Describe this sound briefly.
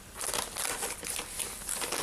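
A small postal parcel being cut and pulled open by hand: its packaging crinkling and tearing in irregular quick crackles, busiest in two spells.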